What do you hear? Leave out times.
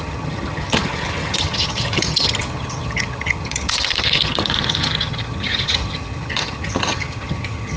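Cats eating dry cat treats off a laminate floor: scattered crunches and clicks as they bite and chew the kibble.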